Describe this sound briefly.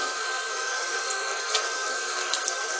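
Fish steaks coated in corn flour frying in a pan of oil: a steady sizzle with scattered small crackles.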